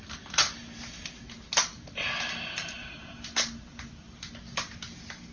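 Trading cards handled and flipped through: several soft, sharp clicks about a second apart, with a brief papery sliding rustle about two seconds in, over a faint steady hum.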